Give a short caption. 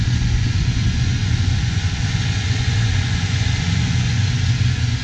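A camera drone's propellers and motors running in flight: a steady low hum with a constant high whine over it.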